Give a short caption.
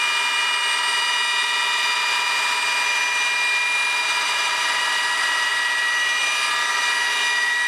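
Promax 26" x 120" engine lathe running under power, its gear drive giving a steady whine of several pitches at once.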